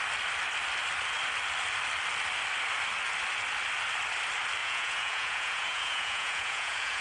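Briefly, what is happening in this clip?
Audience applauding without a break.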